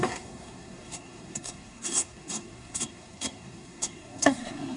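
A soft knock, then faint short scrapes of a hand tool against the rusty tang of an old hand sickle, about two a second.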